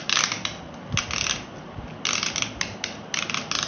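Plastic Beyblade launcher ratcheting in four short bursts of rapid clicking, being readied for the next round.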